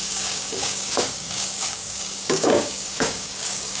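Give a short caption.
Wooden spatula stirring and turning soya chunks masala in a nonstick kadai, scraping against the pan over a light frying sizzle.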